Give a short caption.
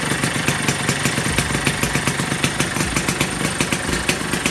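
Vespa PX210's two-stroke single-cylinder engine running steadily at idle on its first run after a full restoration.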